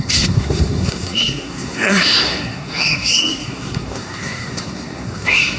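Wind on the microphone over open water, with several short high chirping bird calls and one louder harsh call about one and a half seconds in.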